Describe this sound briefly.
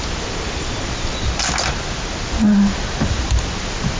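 Light clicks, taps and handling noises of hands working with craft pieces on a cutting mat.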